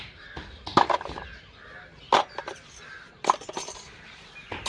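Plastic pipe fittings knocking and clinking as they are handled: four short, sharp knocks about a second apart.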